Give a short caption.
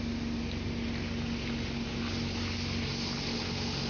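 A vehicle running at steady speed, heard from on board: a steady engine hum with road and wind noise.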